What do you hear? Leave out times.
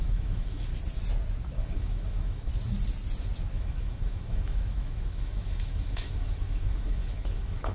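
Insects chirring in a continuous, slightly pulsing high chorus over a low steady rumble.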